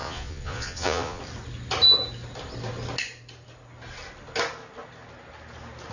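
About six short knocks and clicks, spread unevenly, the loudest about two seconds in, over a low hum that stops about halfway.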